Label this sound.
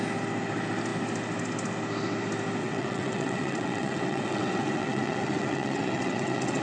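crane engine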